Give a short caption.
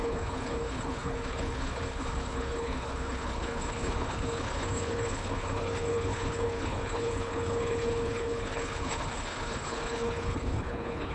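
A 2011 Mack GU713 dump truck's diesel engine running steadily.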